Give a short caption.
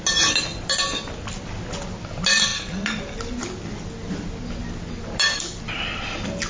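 Metal spoon clinking and scraping against a ceramic plate as rice is scooped up.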